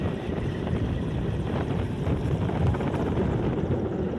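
Mi-17 military transport helicopter flying low overhead, with a loud, steady rush of rotor and turbine noise.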